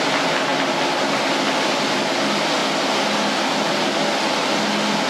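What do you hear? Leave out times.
Waterfall pouring steadily, a constant rushing noise.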